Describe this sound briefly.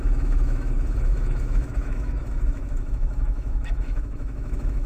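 Small utility vehicle's engine running at low speed while it manoeuvres, heard from the camera fitted on board.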